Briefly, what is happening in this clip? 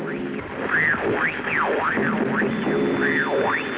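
Shortwave radio hiss with whistles that rise and fall over and over, the warbling interference heard on wartime BBC broadcasts.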